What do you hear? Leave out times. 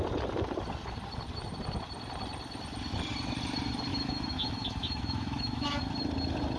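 Motorcycle taxi ride heard from the pillion, with wind rushing on the microphone and the bike's engine and road noise.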